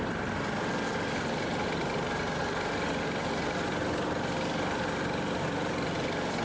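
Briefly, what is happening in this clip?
Engine of a homemade articulated low-pressure-tyre all-terrain vehicle (karakat) running steadily under way, with a steady high whine above the engine note.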